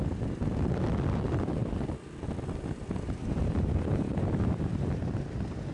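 Wind buffeting the microphone on a moving motorcycle, a heavy rough rumble over the engine and passing traffic, easing briefly about one and a half seconds in.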